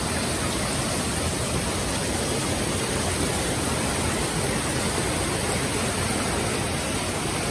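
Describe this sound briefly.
Creek water rushing and splashing in small cascades over rock ledges and boulders: a steady, even rush.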